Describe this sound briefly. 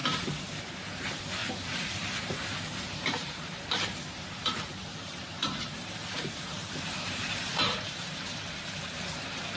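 Beef and vegetables sizzling in a steel wok, with a metal spatula scraping and clanking against the wok as it stir-fries.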